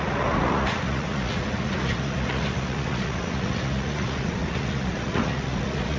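Steady low mechanical hum over an even rushing noise, running without change, with a few faint ticks.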